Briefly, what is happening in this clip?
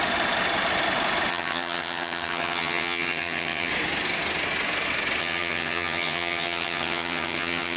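Tractor diesel engines running steadily at close range, from a Massey Ferguson 385 4x4 and a New Holland 70-56, with an even, low, rhythmic diesel clatter.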